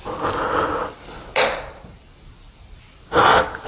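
A person breathing close to the microphone: a breathy exhale, then a single sharp click about one and a half seconds in, then a short, loud gasp near the end.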